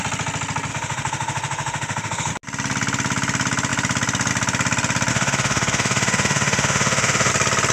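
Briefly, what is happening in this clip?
Two-wheel hand tractor's single-cylinder diesel engine chugging steadily as it tills a flooded rice paddy.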